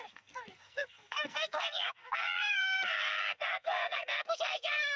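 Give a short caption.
High-pitched voices talking and shouting.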